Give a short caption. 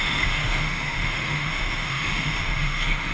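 Honda CRF450X dirt bike's single-cylinder four-stroke engine running hard on a rough trail, its pitch rising and falling as the throttle opens and closes.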